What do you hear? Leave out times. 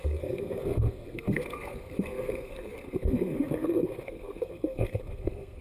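Muffled underwater sound of moving water around a submerged action camera.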